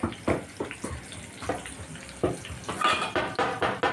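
A utensil stirring and scraping in a nonstick kadai of onions and green chillies frying in oil: a series of irregular clinks and taps against the pan, a few per second, over a light sizzle, with a longer scrape about three seconds in.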